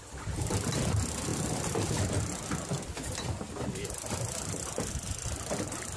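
Fishing reel cranking with a rapid clicking ratchet as line is wound in against a hooked fish.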